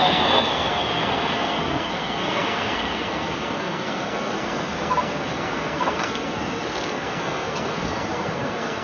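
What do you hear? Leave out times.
Jet airliner engines on final approach, low overhead. The Boeing 747-400 freighter's engines give a steady rumble with a high whine that falls in pitch as it passes. After a brief cut, a Boeing 777-300ER's engines come in with a high whine and a rising tone.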